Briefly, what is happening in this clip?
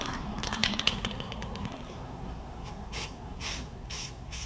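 Aerosol can of Rust-Oleum matte clear coat being shaken.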